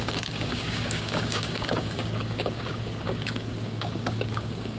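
A person chewing a mouthful of groat sausage close to the microphone, with small wet mouth clicks, mixed with light rustling of a paper napkin and a plastic food packet being handled.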